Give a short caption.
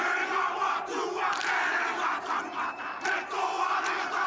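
Māori haka performed by a rugby team: a line of men shouting the chant in unison, punctuated by many sharp slaps.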